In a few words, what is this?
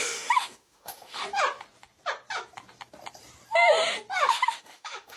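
cat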